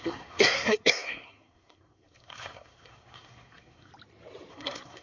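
Water splashing as hands grope for fish in shallow water: two sharp splashes about a second in, then quieter trickling and dribbling.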